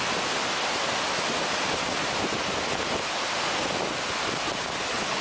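Steady, loud rush of a large waterfall and the river pouring over its lip, with wind noise on the microphone.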